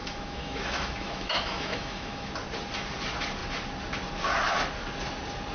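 Hand-stitching a shoe welt with waxed thread: scattered light ticks with one sharp click about a second in, then a short rasp near the end as the thread is drawn tight through the leather.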